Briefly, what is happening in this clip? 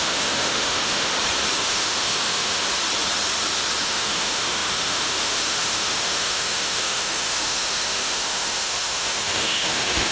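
Pressure washer wand spraying a high-pressure water jet, a steady loud hiss, blasting grease out of a metal mesh stove hood filter.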